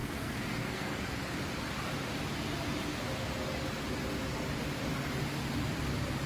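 Steady background hiss with a low rumble underneath and no distinct events: the ambient noise of a covered pedestrian walkway.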